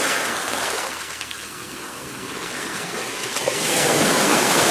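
Owl Knife IKRA fillet knife slicing a fillet off a raw mullet along the backbone: a soft, rasping hiss of the blade through flesh, swelling at the start and again about four seconds in.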